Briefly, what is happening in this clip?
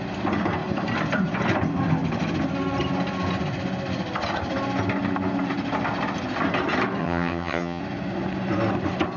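Kobelco SK200 hydraulic excavator working under load, its diesel engine running steadily with the pitch rising and falling as it digs. The bucket scrapes through rocky soil, with repeated knocks of stones against the bucket.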